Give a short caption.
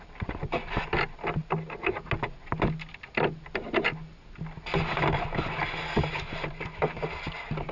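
Water sloshing and knocking against the hull of an RC boat, picked up by a camera mounted on its deck, over a steady low hum.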